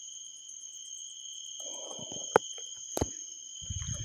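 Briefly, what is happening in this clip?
Night insects trilling as a steady high-pitched chorus.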